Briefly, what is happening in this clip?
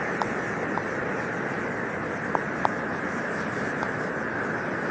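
ELIOS FDF hand signal flare burning with a steady hiss whose pitch slowly sinks, broken by a few sharp pops.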